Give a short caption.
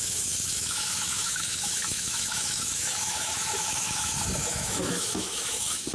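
Kitchen sink tap running steadily, water splashing as things are washed under it, with occasional sharp knocks and clanks.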